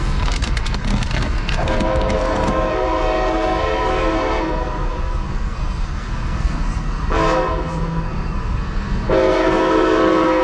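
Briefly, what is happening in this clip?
Horn of a Siemens Charger locomotive on an Amtrak Capitol Corridor train sounding for a grade crossing: a long blast, a short one and another long one.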